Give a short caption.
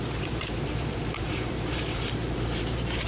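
Trading cards being handled and flipped through: soft slides and rustles of card stock with scattered sharp clicks of card edges.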